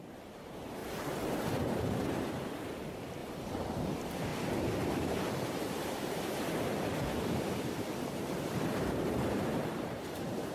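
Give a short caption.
Ocean surf: waves washing in and out with wind.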